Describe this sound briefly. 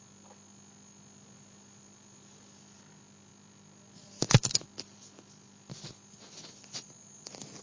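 Steady electrical mains hum on the recording.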